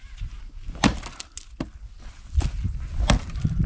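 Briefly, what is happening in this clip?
An axe chopping dry firewood.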